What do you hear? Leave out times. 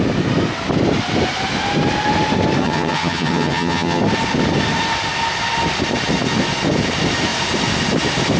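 Jet engines of a Spirit Airlines Airbus A320-family airliner spooling up for takeoff.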